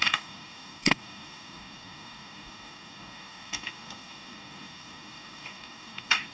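Computer mouse and keyboard clicks: one sharp click about a second in, then a few faint clicks, as code is copied and pasted into an editor.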